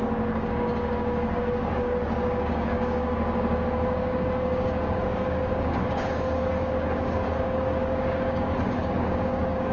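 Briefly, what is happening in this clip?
Leyland Lynx II single-deck bus heard from inside the saloon, its engine and drivetrain running steadily at road speed. A loud whine climbs slowly in pitch throughout, over a steady low drone.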